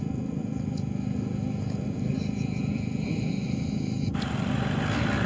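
A vehicle engine running steadily, a low even hum. Near the end, a sudden rise in hiss joins it.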